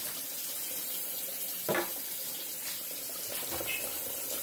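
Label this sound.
simmering pot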